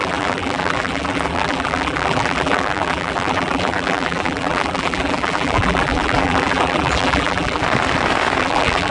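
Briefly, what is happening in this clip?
Heavy rain falling in a downpour, a steady hiss of countless drops striking the ground and surfaces.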